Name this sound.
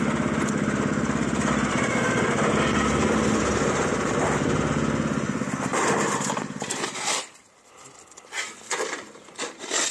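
small engine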